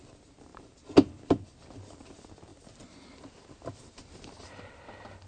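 A few sharp metallic clicks and knocks as a socket wrench on a long extension is worked down into a washer agitator onto its hold-down bolt. The loudest click comes about a second in.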